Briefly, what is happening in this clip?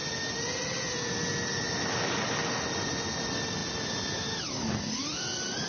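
FPV racing quadcopter's electric motors and propellers whining, heard from the drone's own on-board camera. The pitch wavers with the throttle.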